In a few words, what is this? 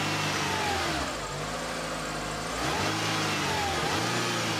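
car engine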